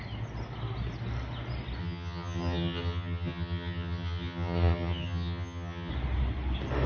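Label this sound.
train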